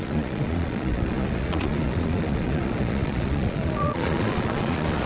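Sea surf washing against shore rocks, with wind buffeting the microphone: a steady low rush. One sharp click comes about one and a half seconds in.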